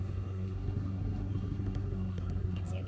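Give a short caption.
Steady low drone of a pickup truck's engine and tyres on the road, heard from inside the cab while driving.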